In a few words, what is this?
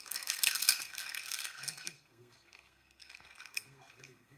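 baby rattle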